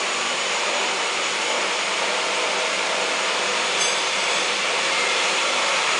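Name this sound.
electric motor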